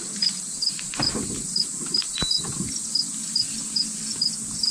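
An insect chirping in a steady rhythm, about two short high chirps a second, with a few faint clicks and knocks.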